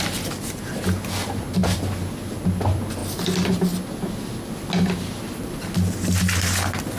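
Irregular clicks and soft knocks about a second or two apart, the loudest near the end, over low room noise.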